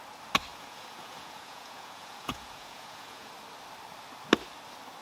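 Three short, sharp knocks, evenly spaced about two seconds apart, the third the loudest, against a quiet background.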